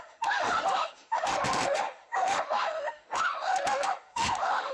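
Border collie barking and yelping in a run of loud bursts about a second apart, the dog under attack by a raccoon.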